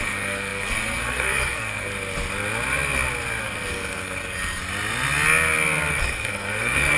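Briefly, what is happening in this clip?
Racing outboard motor on an A-Stock hydroplane running at low speed.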